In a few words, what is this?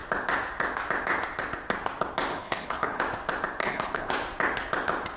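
clicking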